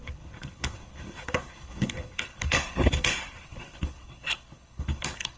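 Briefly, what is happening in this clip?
A knife tip cutting open a rigid clear plastic blister pack on its cardboard backing card: irregular sharp clicks and cracks of the plastic with scraping between them.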